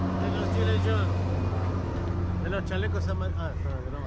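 An engine running steadily nearby, a constant low hum, with people talking over it.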